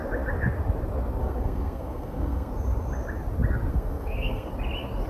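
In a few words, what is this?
bird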